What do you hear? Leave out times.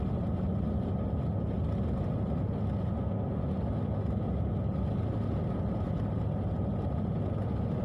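Steady road and engine noise inside a moving car's cabin, with a thin steady high tone running under it.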